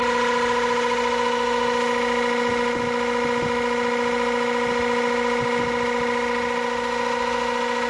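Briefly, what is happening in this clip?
Goodman heat pump outdoor unit running with a loud, steady droning tone with strong overtones.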